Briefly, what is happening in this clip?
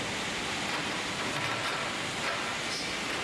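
Sawmill machinery running with a steady, loud, even noise. About five brief knocks sound along the way as logs are shifted on the chain log deck and the carriage's loader arms.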